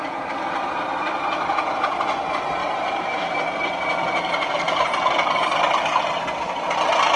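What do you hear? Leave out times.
Class 37 diesel locomotive sound (English Electric engine with turbocharger whine) played by a model locomotive's DCC sound decoder through its small on-board speakers.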